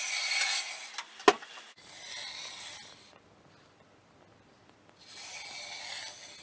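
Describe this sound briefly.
Betterley Una-Gauge sliding in the table saw's miter slot across the cast-iron top.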